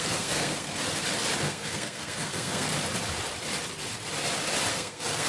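Thin plastic bag crinkling and rustling as handfuls of spinach are pulled out of it, with a few sharper crackles.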